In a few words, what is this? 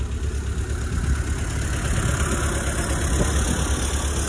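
tractor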